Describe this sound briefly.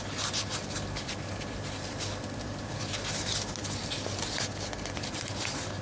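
Pleated sheet of paper being handled and folded by hand into an origami helix: scattered crisp crackles and taps of paper creasing.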